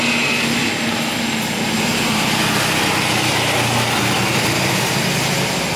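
A motor vehicle's engine humming steadily, growing louder about halfway through and easing off toward the end, over a steady background hiss.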